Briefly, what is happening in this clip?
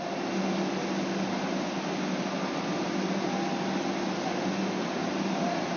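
Vande Bharat electric train set creeping forward at walking pace.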